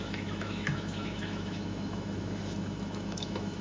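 Broth dripping faintly from a soup ladle back into a pot of pork bone broth, with a few small clicks, over a steady low hum.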